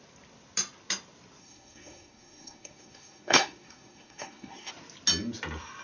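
Spoons and forks clinking and knocking against metal bowls and plates while eating, a few separate clinks, the loudest about halfway through.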